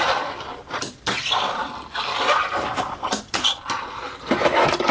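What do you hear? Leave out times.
Blackriver fingerboard rolling back and forth on a wooden desk.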